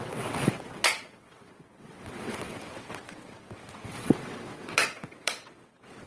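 Handling and movement noise: three sharp clicks and several small knocks, with rustling in between and a louder rustle near the end, as a person shifts in a chair and handles the recording phone.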